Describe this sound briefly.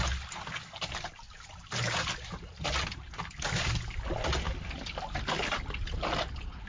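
Water lapping and splashing against the side of a fishing boat in uneven bursts, with a few low thuds.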